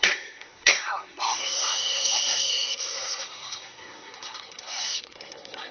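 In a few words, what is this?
metal knocks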